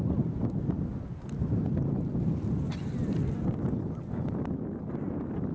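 Wind buffeting the camcorder's microphone: a continuous low rumble.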